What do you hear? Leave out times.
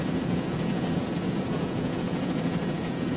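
Helicopter cabin noise in flight, heard from inside: the steady drone of the rotor and engine, with a set of low hum tones that holds level without change.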